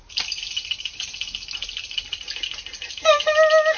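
A small plastic soil pH test capsule holding soil, water and test powder, shaken hard: a faint, fast rattling swish that stops about three seconds in.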